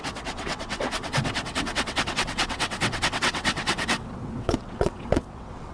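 Fresh ginger root grated on a flat stainless steel hand grater: quick, even rasping strokes, about eight a second, stopping a little past four seconds in. Then the grater gives three sharp taps.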